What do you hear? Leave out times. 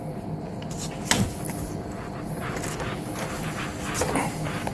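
A plastic treat wrapper crinkling in gloved hands.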